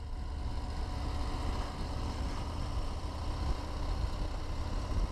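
Harley-Davidson Road Glide ST's V-twin engine running steadily while cruising, mixed with wind rush over the microphone as a steady low rumble.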